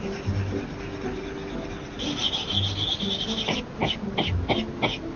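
Apple Pencil 2 tip scratching over an iPad Pro screen while shading. About midway comes a stretch of fast back-and-forth rubbing strokes, then near the end a quick run of about eight short, sharp strokes.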